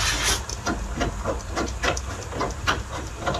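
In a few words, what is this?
ball joint splitter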